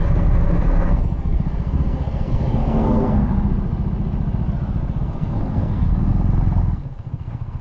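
KTM Duke motorcycle's single-cylinder engine running as the bike slows and rolls in, its low exhaust pulsing getting quieter and dropping away about seven seconds in.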